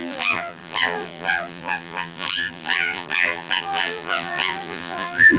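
Young puppies yapping and yelping, short high cries that fall in pitch, about two a second. Near the end a loud bumping and a short high note cut in.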